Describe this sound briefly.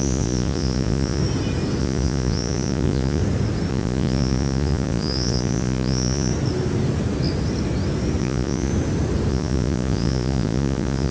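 Outdoor ambience.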